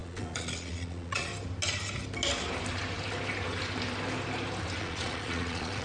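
A wire whisk beating thick vanilla custard cream in a glass bowl: a steady, rapid swishing from about two and a half seconds in. Before it come a few short bursts as the cream is poured in, and a sharp click just as the whisking starts.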